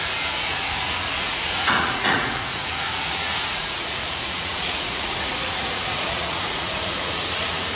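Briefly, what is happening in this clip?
Double cone blender running, its drive motor and gearbox turning the stainless steel cone, a steady mechanical noise with a low hum.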